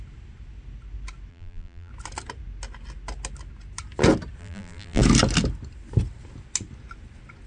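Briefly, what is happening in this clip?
Scattered small clicks and metallic rattles from handling a new electrical wall receptacle and its wires in the box.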